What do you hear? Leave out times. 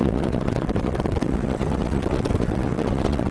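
Wind buffeting the microphone of a camera held out of a moving car's window: a steady, loud rushing rumble.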